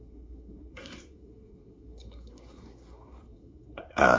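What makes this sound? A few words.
person eating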